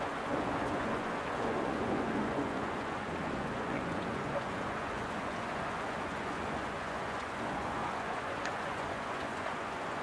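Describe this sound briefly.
Heavy rain pouring steadily in a thunderstorm.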